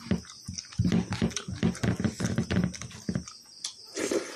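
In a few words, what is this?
chewing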